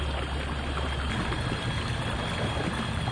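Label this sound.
kayak drive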